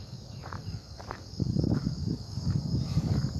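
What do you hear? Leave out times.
Insects in the pond-side vegetation keep up a steady high chirring.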